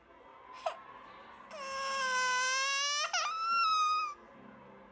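Baby starting to cry: a short whimper about a second in, then one long wail of a couple of seconds with a catch near its end.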